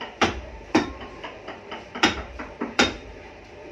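Mallet driving a wood-carving chisel into a wooden block: four sharp knocks at uneven intervals, with lighter taps between them.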